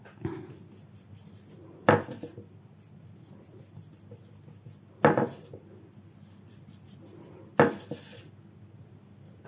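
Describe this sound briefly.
Paintbrush loaded with gouache rubbing and scratching across paper in short strokes.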